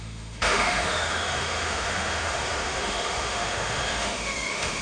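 Electric hand mixer switched on about half a second in, its beaters whirring through cake batter as flour is mixed in, with a steady high whine. Near the end the pitch dips and recovers, then it starts to wind down as it is switched off.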